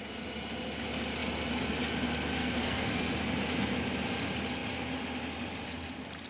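A vehicle running steadily, with a low engine hum under its travelling noise; the sound swells slightly in the middle and fades away near the end.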